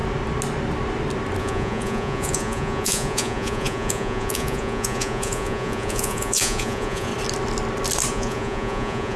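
Small plastic packaging of a lip balm being handled and opened: scattered light clicks and crackles, with a few sharper snaps about a third of the way in, around two-thirds and again a little later, over a faint steady hum.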